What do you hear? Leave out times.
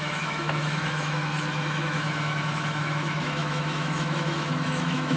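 A small electric power tool running steadily: a constant low hum with an even hiss over it.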